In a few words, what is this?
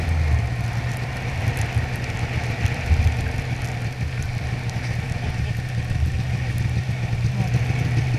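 snowmobile engine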